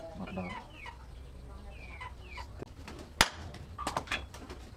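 Chickens clucking in short falling calls. A single sharp hammer blow about three and a half seconds in is the loudest sound, followed by a few lighter taps.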